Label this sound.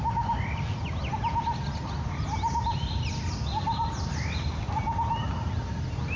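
bird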